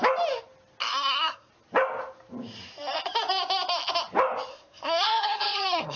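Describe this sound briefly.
A baby laughing in repeated fits, with a dog barking in between.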